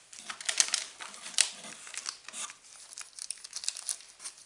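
Plastic parts bags crinkling and rustling as hands handle and sort them, an irregular run of crackles with the loudest ones about one and a half seconds in.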